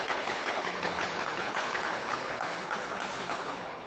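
Small audience applauding, a patter of scattered hand claps that thins out and fades near the end.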